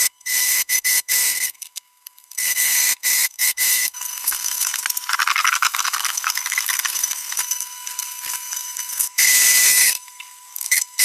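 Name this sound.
sewing machine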